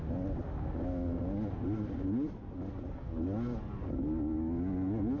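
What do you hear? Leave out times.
Enduro motorcycle engine heard on board, revving up and down continuously as the rider works the throttle over rough dirt track.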